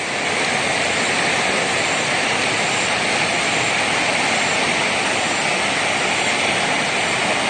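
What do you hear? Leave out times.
Steady rush of a swollen river running fast in flood, dipping briefly in level a few times.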